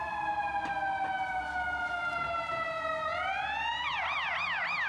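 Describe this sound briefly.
Fire truck siren wailing in long glides: it rises sharply.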